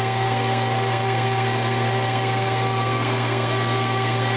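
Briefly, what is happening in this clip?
Mazak CNC lathe standing powered up and idle: a steady machine hum with a few thin steady tones above it.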